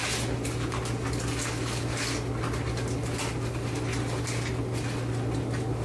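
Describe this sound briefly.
Parchment paper rustling and crinkling in short, irregular bursts as a sheet of soft dough is rolled up in it by hand, over a steady low hum.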